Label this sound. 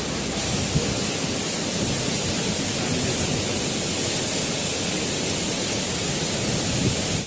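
waterfall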